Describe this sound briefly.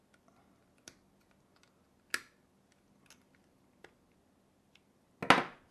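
Irregular sharp clicks and snaps of metal pliers and side cutters working on the cells and metal tabs inside a 9-volt alkaline battery as it is pulled apart.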